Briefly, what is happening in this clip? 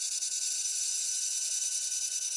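An xTool MetalFab handheld laser welder running while it welds a 316 stainless silencer end: a steady, loud hiss with several high, steady whining tones, unchanging as the weld goes on.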